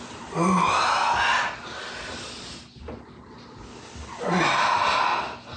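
A man's forceful exhalations with the strain of each rep of cable rope pullovers: two hard, noisy breaths out, each starting with a short grunt, about four seconds apart.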